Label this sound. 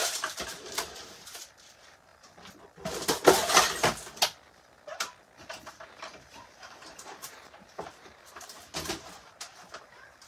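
handling noise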